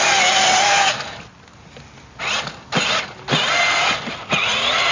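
Battery-powered ride-on toy motorcycle's electric motor and gearbox whirring as it drives over grass. It goes quiet about a second in, then picks up again with a few sharp knocks before running steadily.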